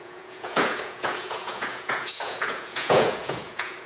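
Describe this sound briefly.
Celluloid-style table tennis ball clicking off paddles and the table in short rallies.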